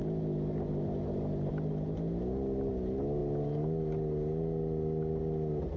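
A vehicle's engine running under way, its pitch climbing about two seconds in, holding steady, then dropping near the end as the revs fall, over a low rumble.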